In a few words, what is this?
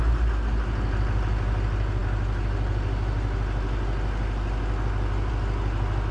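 truck engine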